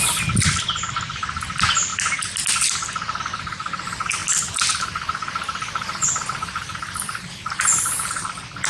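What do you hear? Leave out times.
Insects trilling steadily on one pulsing high note, with sharp irregular clicks and crunches from a macaque biting into and chewing a green fruit.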